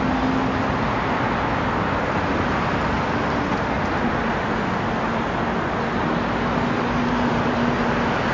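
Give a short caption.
Steady road traffic noise from a city street, with a low engine hum that comes and goes.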